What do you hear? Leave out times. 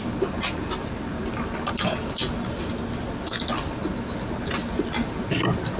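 Two people eating rice and tocino with their hands: chewing.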